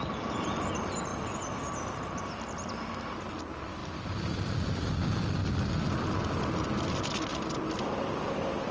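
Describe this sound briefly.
A small Fiat Punto hatchback drives along a road.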